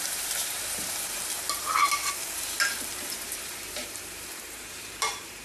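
Hot tadka oil with fried onions and cumin sizzling as it hits the water in a rice cooker pot, the hiss slowly dying away. A few scrapes and knocks of a spatula stirring come through about one and a half, two and a half and four and a half seconds in.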